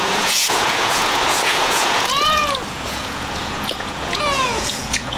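A cat meowing three times, each call rising and falling in pitch for about half a second, over a steady hiss that eases about two and a half seconds in.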